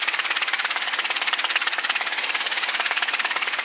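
Robinson R22 Beta II helicopter's main rotor and piston engine running steadily, heard through the headset intercom as a rapid, even pulsing hum.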